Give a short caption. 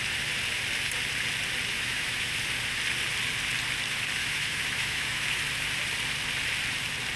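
Large park fountain's jets splashing into its basin: a steady hiss of falling water.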